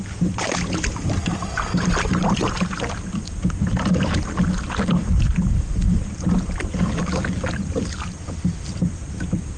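Irregular knocks, clicks and rustles of a person handling a fish and gear aboard a fishing kayak.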